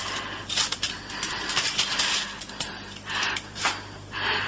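Steady low electrical hum under a haze of hiss, with scattered soft clicks and a few short bursts of rustling noise.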